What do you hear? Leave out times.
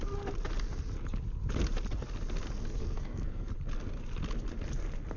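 Electric mountain bike riding fast down a dirt singletrack: wind buffeting the microphone in a loud, steady rumble, with tyre noise and a stream of knocks and rattles as the bike bounces over the rough trail.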